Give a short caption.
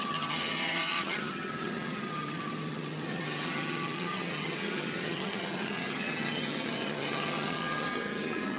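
Several racing motorcycles' engines at high revs.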